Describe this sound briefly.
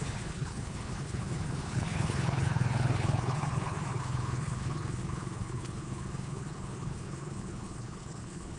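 Engines of passing motor vehicles.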